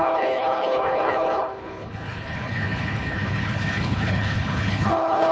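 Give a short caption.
Amtrak P42DC-hauled passenger train approaching at speed, its running noise building steadily.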